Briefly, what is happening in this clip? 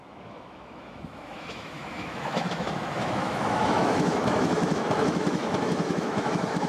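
A train passing through at speed, its wheels clattering over the rails.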